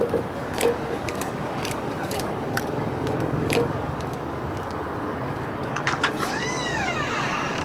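Soft footsteps on concrete stairs, about one a second, then a domestic cat meowing once near the end: a single call that rises and falls in pitch.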